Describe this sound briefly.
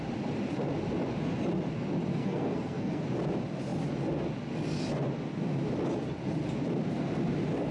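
Electric commuter train running at speed, heard from the front of the train: a steady rolling rumble of wheels on rail.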